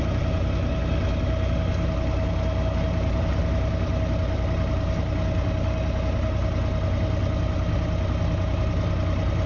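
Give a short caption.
UTB U445 DT 4x4 tractor's diesel engine running steadily under way, heard from inside the cab.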